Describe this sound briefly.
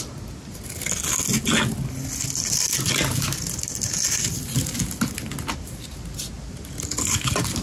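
Dry soap being cut and crumbled by hand.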